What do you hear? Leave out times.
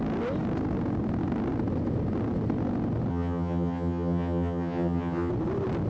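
Motorcycle engines idling at standstill, a steady low rumble with no revving.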